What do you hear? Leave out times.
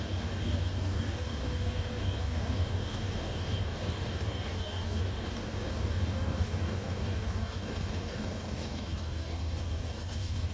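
Norfolk Southern freight train passing close by: the lead diesel locomotives' engines drone low and steady as they go by.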